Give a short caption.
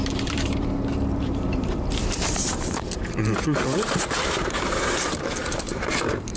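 A foil-and-paper burrito wrapper crinkling while a man chews.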